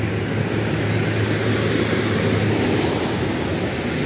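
Tram running along the track: a steady rumble of wheels and running gear with a constant low hum.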